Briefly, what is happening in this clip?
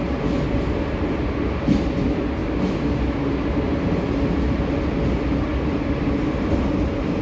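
Buenos Aires Subte Line E subway train running steadily, heard on board: an even rumble with a constant hum and a few faint clicks.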